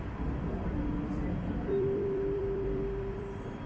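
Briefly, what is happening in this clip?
Running noise inside a KTM Class 92 electric multiple unit in motion: a steady low rumble of wheels on the rails, with a steady high tone and occasional clicks.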